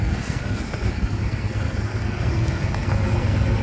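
Diesel engine of a Caterpillar hydraulic excavator running steadily as a low rumble.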